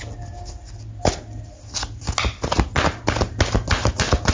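A tarot deck shuffled by hand: one card snap about a second in, then a quick run of card slaps from about two seconds in.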